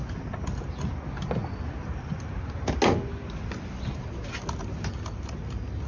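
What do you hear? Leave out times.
Small clicks and rattles of hands and tools working a coolant hose off a plastic coolant overflow tank.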